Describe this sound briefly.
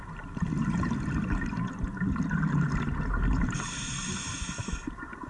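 Scuba regulator breathing heard underwater.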